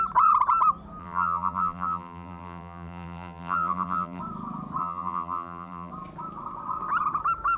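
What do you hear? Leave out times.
Zebra dove (perkutut) cooing: repeated short phrases of rapid, rolling coo notes, one after another with brief pauses between them.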